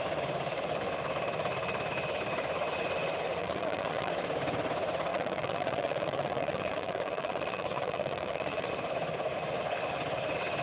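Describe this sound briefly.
US Navy Sikorsky H-60 Seahawk helicopter running on the ground with its twin turboshaft engines and rotors turning, a loud steady rush and chop.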